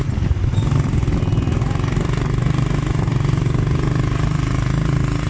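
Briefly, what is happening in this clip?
Small motorcycle's engine running steadily while riding, heard close up, with two short lulls.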